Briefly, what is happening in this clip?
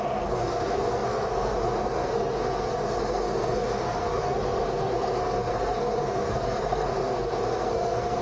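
Steady cockpit noise of an F-15C Eagle's twin turbofans and airflow in flight: a constant loud rush with a strong droning hum.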